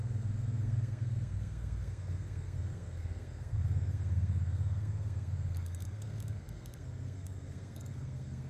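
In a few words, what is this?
rumble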